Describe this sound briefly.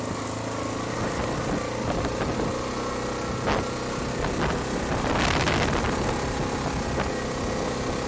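Quad (ATV) engine running steadily as the machine is ridden, very loud, with wind buffeting the phone's microphone.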